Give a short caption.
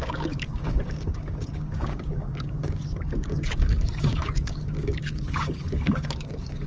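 Bow-mounted electric trolling motor humming steadily on a bass boat.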